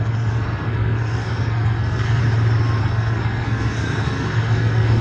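Steady low engine drone over a rumbling background, slowly growing louder.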